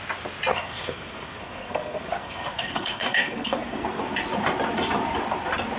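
Metal spatulas scraping and tapping on a steel griddle, then a spatula clinking against a small metal plate as grilled offal is scooped onto it, with a quick run of clinks about three seconds in.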